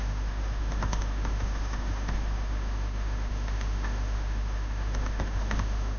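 Typing on a computer keyboard: a run of irregular key clicks over a steady low hum.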